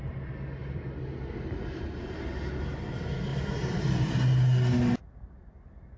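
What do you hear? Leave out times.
Small twin-engine turboprop airplane approaching overhead: a low, steady engine-and-propeller drone that grows louder as it nears.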